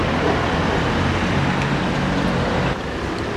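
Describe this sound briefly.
Outdoor street ambience.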